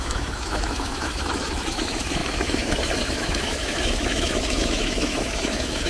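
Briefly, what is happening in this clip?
The Indus River flowing: a faint, steady rush of water.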